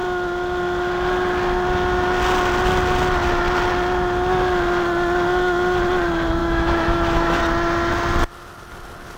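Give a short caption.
RC flying wing's motor and propeller running with a steady whine, heard from a car key camera on board the plane, with turbulent wind buffeting the microphone.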